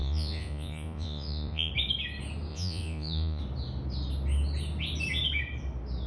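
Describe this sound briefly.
Red-whiskered bulbul singing.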